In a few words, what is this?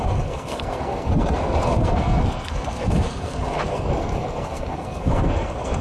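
wind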